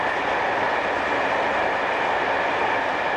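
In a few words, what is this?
freight train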